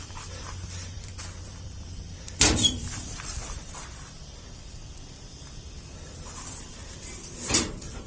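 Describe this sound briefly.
A few short knocks and clatters over a low, even background.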